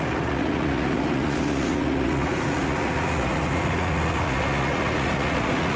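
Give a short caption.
Fire truck engine running under way, with steady road noise; the engine note rises and falls slightly with speed.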